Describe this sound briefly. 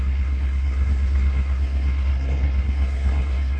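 A slow-rolling freight train.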